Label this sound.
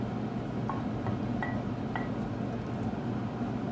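frying pan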